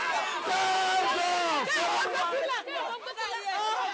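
A crowd of men and women shouting and calling out over one another, loud and excited, while one voice urges them to be patient.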